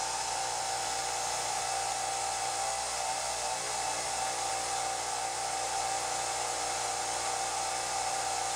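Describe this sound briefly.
Home-movie film projector running: a steady motor whir with a constant high-pitched whine over hiss.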